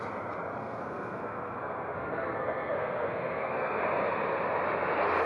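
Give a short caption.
Jet engines of an Air Canada Boeing 767 at taxi power as it rolls onto the runway to line up, a steady rush growing gradually louder.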